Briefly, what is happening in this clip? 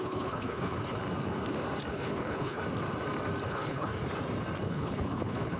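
Sur-Ron electric dirt bike's motor whining.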